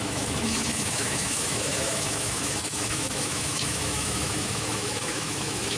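Buckwheat-battered sandwiches deep-frying in hot oil in a kadhai: a steady sizzle with scattered crackles, growing louder about half a second in.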